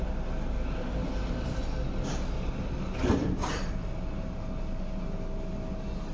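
Inside a Metro-Cammell MLR electric train carriage: the sliding passenger doors shut with a short, loud thud about three seconds in, over the carriage's steady hum, and the train then starts to pull away.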